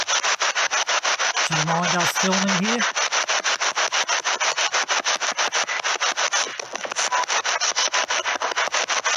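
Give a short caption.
Spirit box sweeping through radio stations: a steady run of rapid, evenly chopped static bursts.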